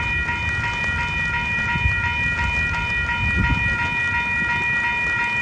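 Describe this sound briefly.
Railroad crossing warning bell ringing steadily while the signals flash, over the low rumble of a switching freight train.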